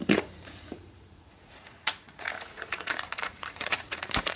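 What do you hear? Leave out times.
Crinkling of a small foil-and-plastic parts packet being handled, holding a new-old-stock transmission spring.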